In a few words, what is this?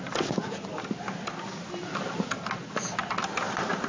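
baby crawling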